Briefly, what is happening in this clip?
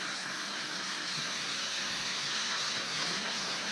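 Steady rushing hiss of water from pond fountain jets falling back into the water.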